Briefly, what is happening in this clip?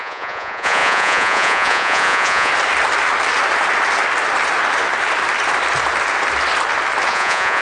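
A chamber full of legislators applauding.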